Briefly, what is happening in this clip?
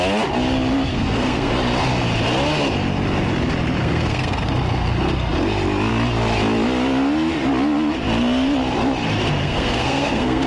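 KTM 350 SX-F motocross bike's single-cylinder four-stroke engine, ridden hard: it revs up and drops back again and again as the rider twists the throttle and shifts through the gears, heard close up from a helmet camera.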